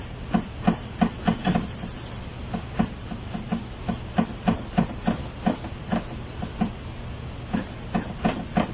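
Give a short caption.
Small paintbrush dabbing and stroking acrylic paint onto the painting surface.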